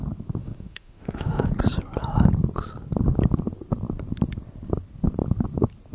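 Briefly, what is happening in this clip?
A dark plastic cap over a microphone's grille being rubbed, tapped and tilted by fingertips, giving a dense, muffled scratching and clicking close to the mic.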